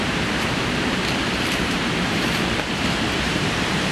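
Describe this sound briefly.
Rushing water of river rapids, a steady loud hiss with no letup, with a few small clicks.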